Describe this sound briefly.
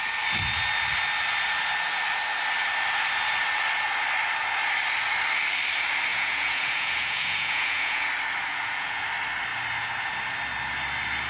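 Milwaukee cordless drill running steadily at high speed, spinning a foam polishing pad against a plastic headlight lens: a steady high motor whine over a hissing rush of the pad on the lens. This is the compound-polishing stage of a headlight restoration after wet sanding.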